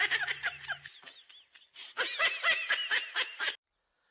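A person laughing in two quick, high-pitched bursts, each a rapid run of short pulses, that stop sharply near the end.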